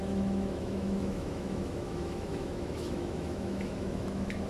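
A steady low mechanical hum with a pitched drone that drops away for a couple of seconds mid-way and comes back, with two faint clicks near the end.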